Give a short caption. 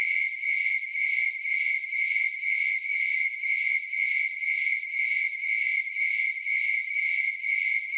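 Crickets chirping in a steady, regular rhythm, one high even tone repeating without a break.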